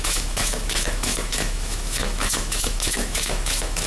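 A deck of oracle cards being shuffled by hand: a quick, even run of soft card slaps, several a second.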